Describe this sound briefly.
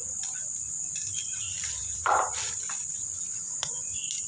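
A steady high-pitched insect trill drones on, with small sharp clicks and crackles now and then as a knife trims the roots off bawang rambut onions over a rustling plastic bag.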